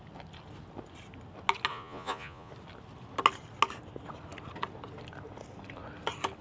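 Cutlery clicking and scraping against a plate as food is scooped up, in a handful of sharp, scattered taps.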